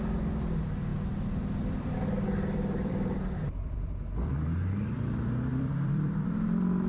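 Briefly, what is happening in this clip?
LBZ Duramax 6.6-litre V8 turbodiesel pickup under way, its engine note rising and falling as it accelerates.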